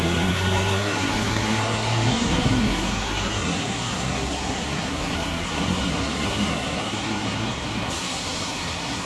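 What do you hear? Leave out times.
Street traffic noise.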